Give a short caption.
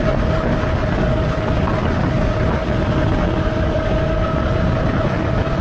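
E-bike cruising on pavement: a constant rush of wind and tyre noise with a thin, steady whine from the bike's drive running through it.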